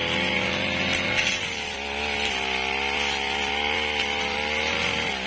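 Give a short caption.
Petrol brush cutter running under load as it cuts dry grass and undergrowth, its engine speed rising and falling over and over as the blade is swung through the growth.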